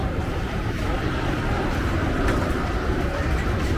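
City street ambience: indistinct voices of passers-by over a steady low rumble of traffic, with a small tuk-tuk driving past.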